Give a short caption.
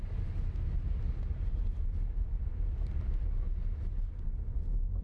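Road noise heard from inside a small Honda car driving on an unpaved road: a steady low rumble from the tyres and engine, with a few faint ticks.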